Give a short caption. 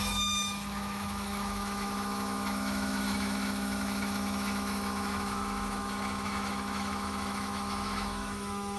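Techno HDS CNC router's spindle milling aluminum plate: a steady, pitched machine hum with several high tones and the hiss of the cutter chipping through the metal.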